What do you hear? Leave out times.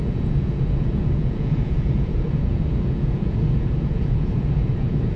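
Cabin noise of an Airbus A321 taxiing after landing: a steady low rumble from the jet engines at idle and the wheels rolling, with a few faint clicks.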